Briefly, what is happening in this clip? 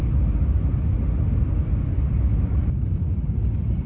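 Steady low rumble of carriage noise inside a 285 series Sunrise Izumo sleeper train.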